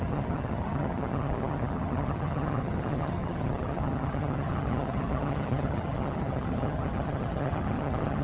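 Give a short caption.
Steady low drone of inland cargo ships' diesel engines passing on the river.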